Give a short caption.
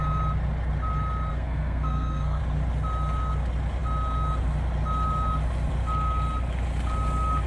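Heavy wrecker tow truck's diesel engine idling as it reverses.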